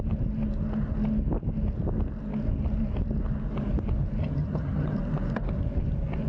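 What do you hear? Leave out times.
Steady rushing wind noise on the microphone with a low, steady hum underneath.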